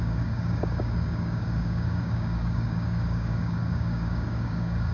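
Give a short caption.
Steady low mechanical hum, unchanging throughout, like a motor or fan running in the room.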